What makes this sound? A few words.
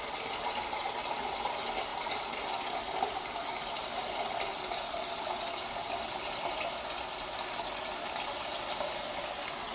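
water tap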